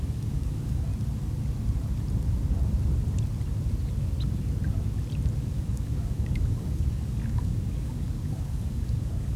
Praia do Barril, Portugal - Praia do Barril beach
Praia do Barril is a long beach island. This recording was made on the side facing land, there are no waves and as a result it's quieter than the other side. You can hear birds and small fish splashing in the water near the shore. As it is also close to Faro airport you can hear an airplane at the beginning and end of the recording.
Recorder - Zoom H4N. Microphones - pair of Uši Pro by LOM